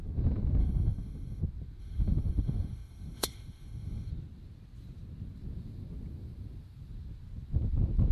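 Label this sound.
golf shot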